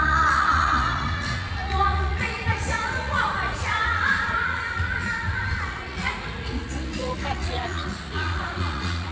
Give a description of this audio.
Walking around in the park, Traffic Sound, Sony PCM D50+ Soundman OKM II